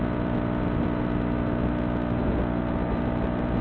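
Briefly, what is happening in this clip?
Model plane's electric motor and propeller running at steady cruise throttle, a constant whine with many fixed tones and an even rush of air.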